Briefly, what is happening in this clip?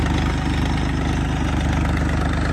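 Farmtrac Champion 41 tractor's diesel engine running steadily under load as it pulls a two-bottom mouldboard plough through dry soil.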